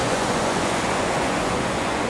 Sound of the waves, In the beach
Zoom H6 MS+ Rode NT4
Yilan County, Taiwan, 26 July, ~15:00